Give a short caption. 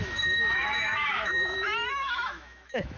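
Goat bleating, three wavering calls one after another.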